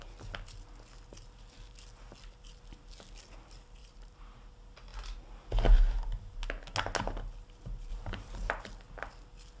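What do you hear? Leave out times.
Hands squeezing and rolling a crumbly pecan pie ball mixture in a plastic bowl: soft, scattered crunching and crackling.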